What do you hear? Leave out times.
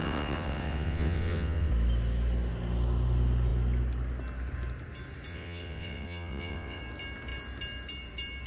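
Diesel locomotives rumbling past.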